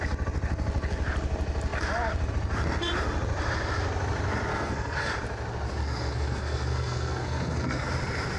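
Kawasaki KLR 650 single-cylinder motorcycle engine idling, a steady low pulsing note, with the note shifting slightly about five and a half seconds in.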